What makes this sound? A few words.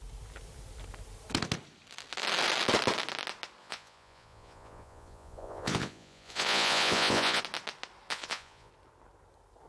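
firework cake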